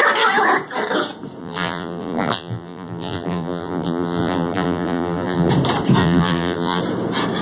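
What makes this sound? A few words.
dog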